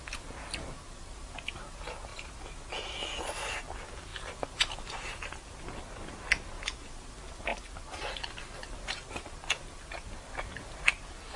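Mouth sounds of a person eating thin-skinned steamed buns: biting and chewing, with frequent small sharp clicks throughout.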